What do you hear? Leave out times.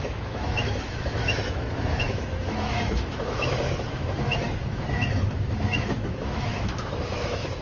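Canadian National double-stack container train's well cars rolling steadily past, a loud rumble with rhythmic clickety-clack of wheels over rail joints and short high squeaks repeating in time with it.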